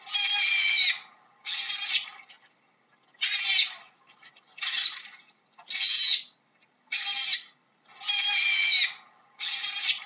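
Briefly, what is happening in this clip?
Otter calling.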